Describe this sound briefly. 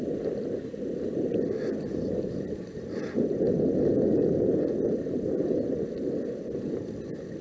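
Wind buffeting the microphone: a low rushing noise that grows and eases in gusts.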